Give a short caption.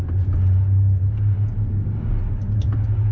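Volvo L250F wheel loader's diesel engine running steadily under way, a low even drone heard from inside the cab, with a few light clicks and rattles.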